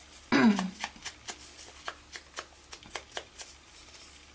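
Light, irregular clicks and rustles of cardstock cutouts and twig wreaths being handled and set in place. About half a second in comes one short, louder voice sound with a slightly falling pitch.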